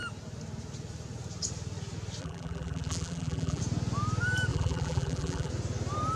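A motor's low drone, swelling in the middle and easing off near the end. Short rising whistled calls come three times over it, with a few sharp clicks around one and a half to two and a half seconds in.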